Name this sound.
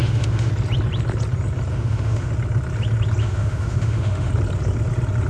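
outboard motor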